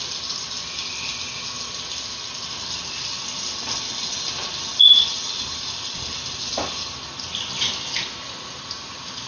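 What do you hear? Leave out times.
Tap water running into a sink while hands and wrist are washed.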